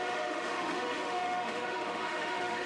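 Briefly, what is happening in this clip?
A passing Union Pacific freight train: the locomotive horn sounds a chord in three blasts.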